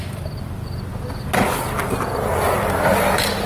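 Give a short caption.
Skateboard dropping into a concrete bowl.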